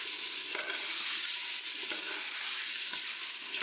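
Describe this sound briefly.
Chicken pieces sizzling in oil and ground masala in a pressure cooker pot, stirred with a steel spoon that clicks and scrapes against the pot.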